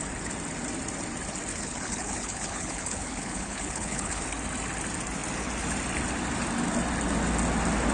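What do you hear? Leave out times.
Water pouring from a stone fountain's spout into its basin, a steady splashing.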